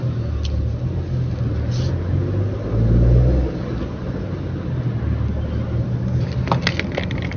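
Steady low rumble of a car driving, heard from inside the cabin: engine and road noise, swelling for about a second around two and a half seconds in, with a few short clicks near the end.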